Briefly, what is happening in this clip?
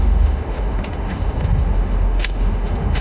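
A miniature schnauzer jumping for a stick, its collar and leash fittings jingling in light scattered clinks.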